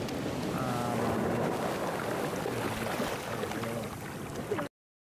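Sea surf washing up a sandy beach, a steady rush of waves; it cuts off suddenly about four and a half seconds in.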